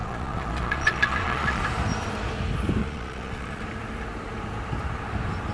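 Heavy diesel earthmoving machinery running steadily, with brief metallic squeaks about half a second in.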